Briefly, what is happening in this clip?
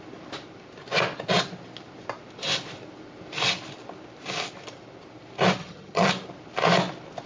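Chef's knife slicing through a red shallot onto a plastic cutting board, each cut a short crisp stroke ending in a tap on the board.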